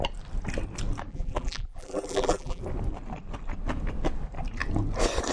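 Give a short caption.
Close-miked eating sounds of a person eating noodles with chopsticks: wet chewing and smacking with many small mouth clicks, broken by several longer slurps of noodles.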